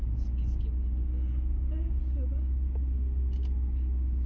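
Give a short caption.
Car driving in town, heard from inside the cabin: a steady low rumble of engine and tyres on the road.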